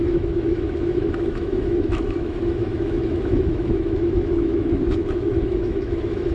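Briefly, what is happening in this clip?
Bicycle riding along a road, heard from a camera mounted on the bike: low wind rumble on the microphone and tyre noise with a steady hum.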